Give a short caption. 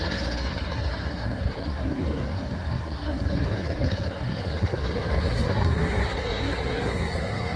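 Diesel switching locomotive 1835 working and its passenger cars rolling slowly on the rails, with a steady low engine rumble.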